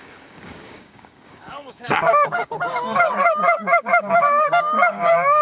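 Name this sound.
goose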